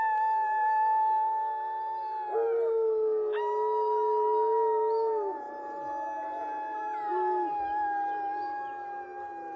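A chorus of wolf dogs howling together, with a woman howling along: long drawn-out notes at several pitches overlap and slide down at their ends. A fresh low howl joins near the end.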